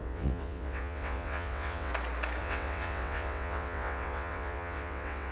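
Audience applauding steadily. Near the end a string ensemble starts playing.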